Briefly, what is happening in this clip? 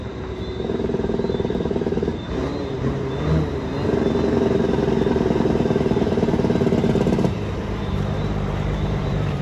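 International truck's Cummins N14 straight-six diesel engine pulling a load of sand.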